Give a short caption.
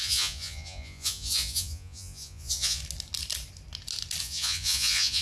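A small shiny candy wrapper crinkling and tearing as it is picked open by hand, in irregular crackles.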